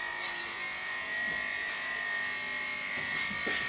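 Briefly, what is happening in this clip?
Electric dog clippers fitted with a 16 mm metal guard comb, running with a steady, unbroken hum while shaving a bichon frise's unwashed, curly coat.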